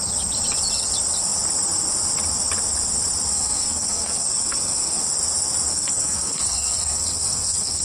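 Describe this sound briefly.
Steady insect chorus in a marsh: a continuous high, even trilling that never breaks, with a few faint short chirps scattered over it.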